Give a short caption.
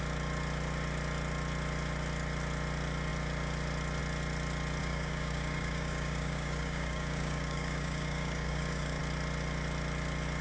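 Stick-welding arc crackling and sputtering steadily as a cellulose 6010/8010 electrode burns, run on a Hobart Stickmate welder. Under it, a portable generator's engine runs steadily.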